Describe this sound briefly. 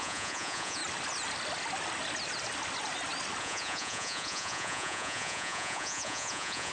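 Steady rushing water of a stream or small waterfall, with many small birds' short, high chirps and quick runs of notes scattered over it.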